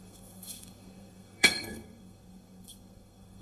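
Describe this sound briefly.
Metal spoon clinking against a mixing bowl.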